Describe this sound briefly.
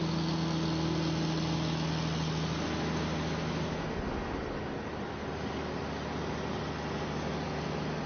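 Large truck's engine running with a steady low drone over road noise.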